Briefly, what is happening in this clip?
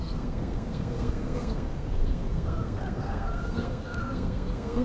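Honeybees humming steadily from a colony in an open hive.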